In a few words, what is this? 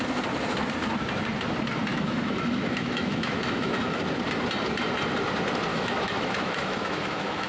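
train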